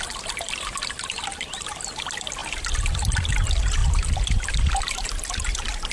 Horní Benešov, Česko - Flowing water